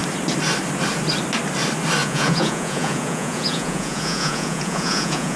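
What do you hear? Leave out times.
Hemp wool insulation batts being pushed and tucked into place by gloved hands between metal furring channels.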